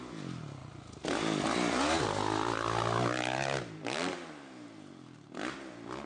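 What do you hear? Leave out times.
Dirt bike engines revving hard and dropping back, again and again, the pitch climbing and falling with each burst of throttle. The sound changes abruptly several times, with quieter stretches in between.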